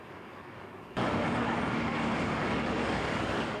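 City bus and road traffic running close by: faint street noise, then a loud, steady rush of engine and tyre noise with a low hum that starts abruptly about a second in.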